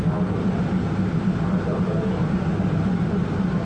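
Diesel train engine running steadily with a low hum.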